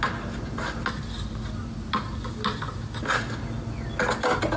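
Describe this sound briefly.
Basketball bouncing on an outdoor court.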